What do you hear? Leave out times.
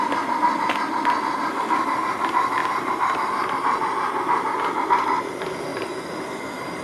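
Train-Tech sound capsule's small battery-powered speaker playing recorded steam locomotive sounds as an OO gauge model runs.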